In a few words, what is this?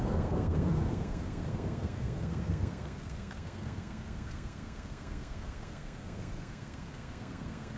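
thunderstorm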